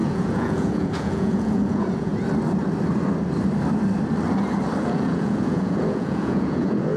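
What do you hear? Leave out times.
A pack of BriSCA F1 stock cars with V8 engines running together on the track, a loud, steady engine din with no break.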